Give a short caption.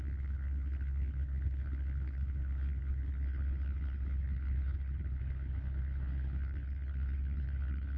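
The 5 hp engine of an MTD snowblower running steadily under load while it clears snow.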